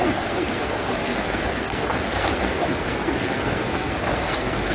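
Stream water running steadily, with small bubbling splashes and a few faint clicks.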